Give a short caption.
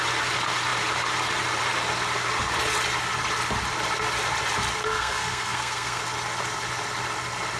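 Hot oil sizzling in an aluminium pot as ground onion paste fries with ginger-garlic paste, the sizzle slowly dying down. A few sharp knocks come from the pot.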